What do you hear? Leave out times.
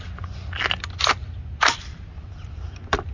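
Ruger SFAR .308 rifle being handled: a series of separate sharp metallic clicks and clacks, about nine in all.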